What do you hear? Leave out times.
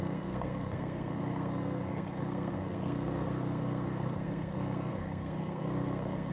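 Shurflo 2088 12-volt diaphragm sprayer pump running with a steady hum, pumping fluid at low pressure back into the tank through the pressure regulating valve.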